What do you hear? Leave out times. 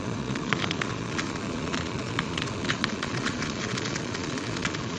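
A steady crackling, sizzling noise with many small sharp pops throughout.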